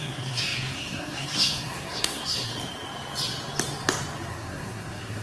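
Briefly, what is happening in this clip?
A kitten playing with a wooden stick on a tiled floor: a string of short swishing and scraping sounds.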